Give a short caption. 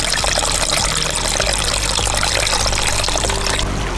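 Small spring-fed stream trickling and splashing over mossy rocks.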